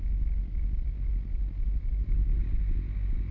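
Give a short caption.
Automatic car wash heard from inside the car's cabin: a steady low rumble with water jets spraying against the body and windows, the spray growing heavier in stretches.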